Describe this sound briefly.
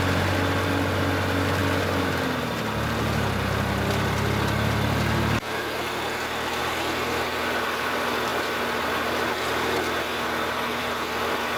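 Farm tractor's diesel engine running as it drives along, heard from the driver's seat.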